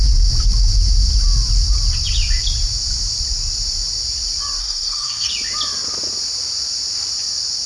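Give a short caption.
Natural outdoor ambience: a steady, high insect drone with scattered short bird chirps.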